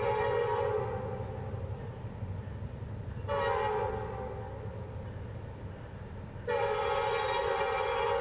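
Air horn of an approaching Norfolk Southern freight locomotive, sounding in blasts: a long blast that ends about a second in, a short blast around three and a half seconds, then another long blast from about seven seconds, over the steady rumble of the train.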